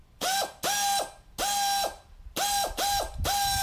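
Pneumatic air ratchet run free in short trigger bursts, about six in a row, each a whine that spins up quickly, holds steady and winds down when the trigger is let go; the last burst is the longest.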